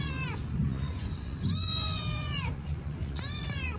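Hungry young tabby kitten meowing three times, high-pitched, each call falling in pitch at its end; the middle meow is the longest and loudest. A steady low hum runs underneath.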